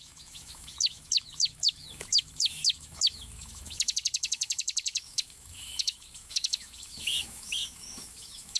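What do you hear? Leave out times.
Bar-winged prinia (ciblek) singing vigorously.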